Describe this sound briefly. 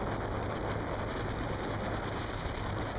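Motorcycle engines running at road speed, a steady low drone under heavy wind rushing over the microphone.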